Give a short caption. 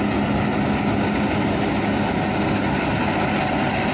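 New Holland CS6050 combine harvester running steadily as it cuts and threshes wheat, its engine and threshing machinery making a continuous drone.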